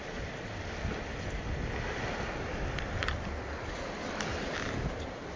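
Small lake waves washing onto a sandy shore close to the microphone, with wind buffeting it in a steady low rumble. A few faint clicks around the middle.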